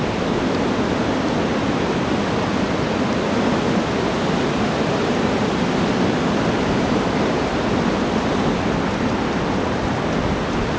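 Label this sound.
ambient noise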